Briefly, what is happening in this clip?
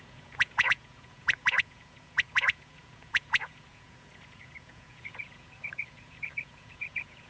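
Common quail calling.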